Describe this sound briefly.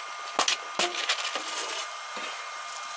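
An articulated 3D-printed plastic figure being handled on and lifted from a flexible textured PEI build plate: an irregular run of scrapes, crackles and clicks from the jointed plastic segments and the sheet.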